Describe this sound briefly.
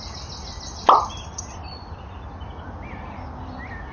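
A plastic toy cheetah set down in the tray of a toy metal trailer.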